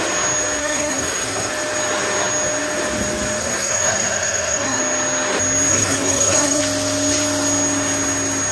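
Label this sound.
vacuum cleaner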